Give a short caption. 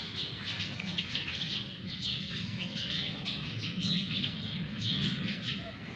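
Many small birds chirping continuously in quick, overlapping calls, over a steady low hum.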